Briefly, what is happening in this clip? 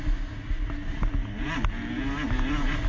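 KTM 150 SX two-stroke motocross bike racing, its engine revving up and dropping back again and again as the rider works the throttle.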